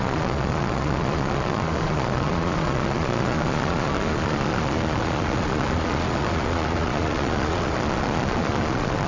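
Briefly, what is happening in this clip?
V-twin motorcycle engine running steadily at road speed, heard from the moving bike with heavy wind rush over the microphone.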